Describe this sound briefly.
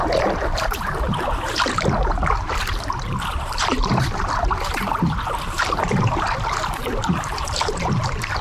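Kayak paddle strokes through calm river water.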